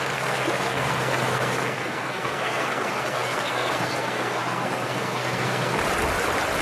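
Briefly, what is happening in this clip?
Shallow mountain stream flowing over flat rock slabs, a steady rush of water.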